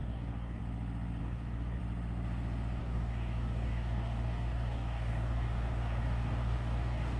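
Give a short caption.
Deutz-Fahr 6006 tractor's four-cylinder air-cooled diesel engine running steadily under load while pulling a plough, growing louder as it comes closer.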